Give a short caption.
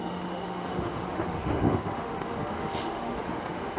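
GO Transit diesel locomotive and bilevel coaches rolling past, with a steady low engine hum over the rumble of wheels on rail.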